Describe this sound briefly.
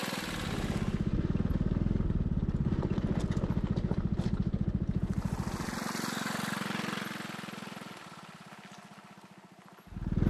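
Honda PS250 scooter's single-cylinder engine running as it rides slowly along a gravel road.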